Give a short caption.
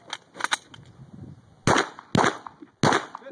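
Gunfire.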